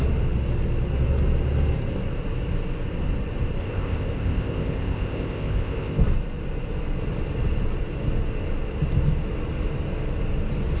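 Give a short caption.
City bus heard from inside while running.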